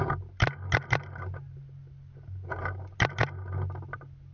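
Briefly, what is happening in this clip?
Paintball marker firing at close range.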